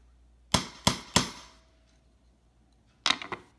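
Light hammer taps on a flat-faced staking punch, flattening the rivet that holds a new balance staff in a watch balance wheel. Three sharp metallic taps about a third of a second apart come about half a second in, then a quick group of two or three near the end.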